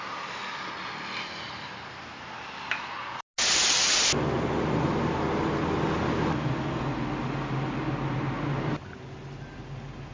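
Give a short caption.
A car driving on a road.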